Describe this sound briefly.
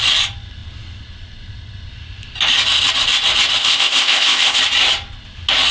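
Wire brush scrubbed fast back and forth over a freshly chipped 7018 stick-weld fillet on steel plate, clearing the last slag.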